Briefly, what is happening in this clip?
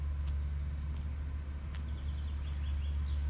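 Outdoor ambience: a steady low rumble.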